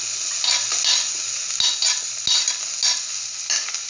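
Sliced onions going into hot oil in a stainless steel pan, sizzling, with about seven sharp taps and clicks as the pieces are tipped in from a plate.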